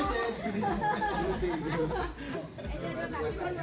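Several people talking at once in a group.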